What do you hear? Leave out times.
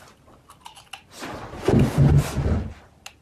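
Saddle-shaped potato chips being handled and crunched.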